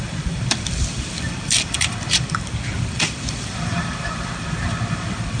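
A few faint, sharp taps and clicks spaced irregularly, the loudest a single sharp click near the end, over a low steady rumble.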